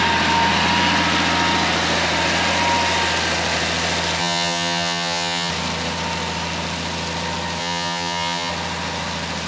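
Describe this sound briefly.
Old Ford water truck's engine running under load as the truck drives along spraying water.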